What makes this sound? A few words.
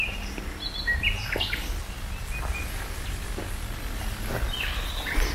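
bird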